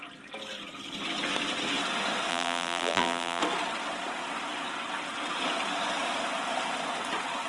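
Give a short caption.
Cloudy liquid poured in a steady stream through a cloth strainer into a large metal pot, splashing into the liquid already there.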